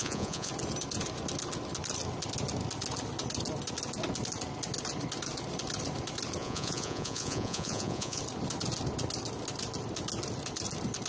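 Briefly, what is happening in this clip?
Buffalo (jhota) racing cart at speed.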